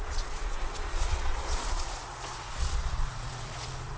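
Footsteps and rustling in grass as a person walks up and kneels, over a low, fluctuating rumble.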